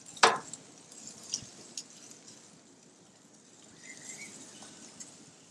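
Light metal clinks and taps as a basting brush works sauce from a stainless steel bowl onto ribs on a grill: one sharp clink about half a second in, then a few softer ticks and scrapes.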